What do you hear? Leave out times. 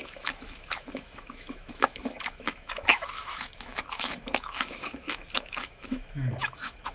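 Close-miked eating sounds of raw squid being bitten and chewed: rapid, irregular wet clicks and smacks.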